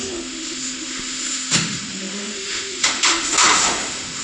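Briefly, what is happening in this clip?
Scattered knocks and clatter of objects being handled.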